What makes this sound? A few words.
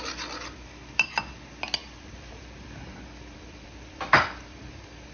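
cooking utensils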